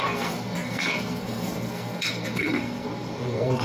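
A few sharp clinks and knocks against a metal cooking pot as chunks of raw meat are packed into it by hand.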